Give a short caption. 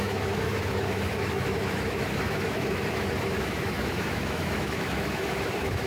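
Steady low machine hum with an even hiss, holding level throughout.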